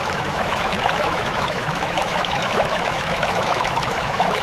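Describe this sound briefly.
Shallow rocky upland brook babbling steadily over and around stones, a continuous rush of flowing water.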